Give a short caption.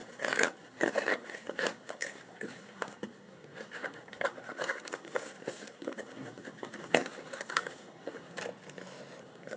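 Plastic stretch wrap and packing tape being torn and pulled off a cardboard parcel by hand, with irregular, stop-start crinkling and ripping.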